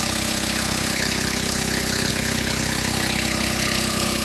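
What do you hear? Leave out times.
A small boat's engine running steadily, its pitch wavering slightly now and then.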